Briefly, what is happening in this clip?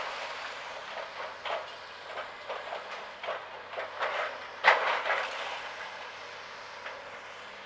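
Tracked demolition excavator tearing down a brick house with its grab: several bouts of crashing and crunching as masonry and rubble break and fall, over the faint low hum of the excavator's engine.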